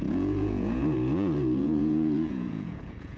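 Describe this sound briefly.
2021 Kawasaki KX250's single-cylinder four-stroke engine, loud and close, revving up and falling away over and over as the bike is ridden hard through the gears, with a few brief throttle-offs.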